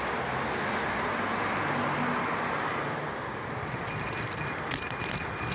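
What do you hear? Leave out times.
Bicycle on the move: steady rush of wind and tyre noise.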